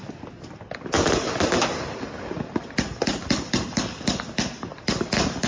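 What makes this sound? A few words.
firework cake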